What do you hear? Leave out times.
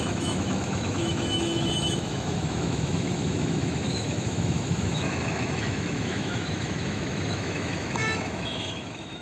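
Road traffic: motorcycle and car engines passing, with a few short horn toots.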